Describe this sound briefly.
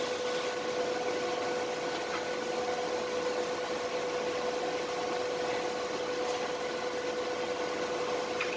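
Concrete batching plant machinery running, with its skip bucket tipped over the mixer: a steady mechanical hum carrying a constant drone, over an even rushing noise. A few light knocks come through.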